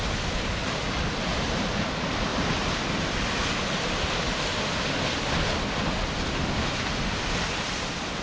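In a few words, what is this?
ocean waves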